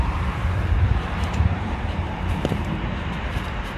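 Steady low outdoor background rumble, with a few faint clicks about midway.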